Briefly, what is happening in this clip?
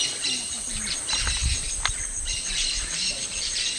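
Rainforest ambience: insects and birds chirping in quick repeated calls.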